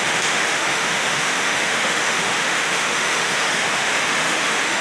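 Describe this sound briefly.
Heavy rain falling steadily on dense tropical foliage and a paved driveway, an even hiss with occasional sharper ticks of single drops.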